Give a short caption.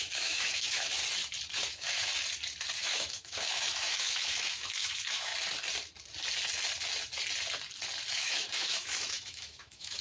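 Thin plastic wrapper crinkling and tearing as a disposable plastic spoon is unwrapped by hand.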